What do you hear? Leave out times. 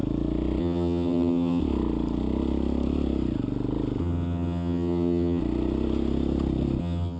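Dirt bike engine, heard from on board, running under load and revving up and down with the throttle.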